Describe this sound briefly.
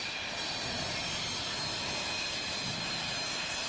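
Jet engines of a Boeing 727-200, its three Pratt & Whitney JT8D turbofans, running at taxi power: a steady rush with a high whine.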